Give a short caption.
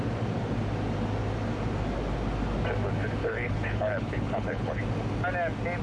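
Steady low drone of aircraft at an airport apron.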